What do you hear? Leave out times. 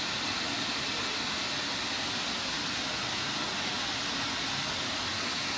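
Natural gas escaping under pressure from a buried gas pipe ruptured by an excavator: a loud, steady hiss that does not change.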